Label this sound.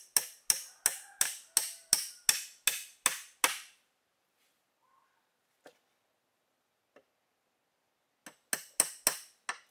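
bamboo striking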